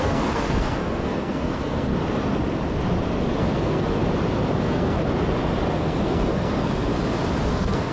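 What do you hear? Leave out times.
Ocean surf breaking on the beach, with wind buffeting the microphone. The wash rises and falls.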